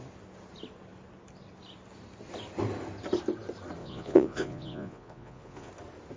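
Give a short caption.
Cordless driver spinning carburetor mounting bolts into a Briggs & Stratton mower engine in short bursts.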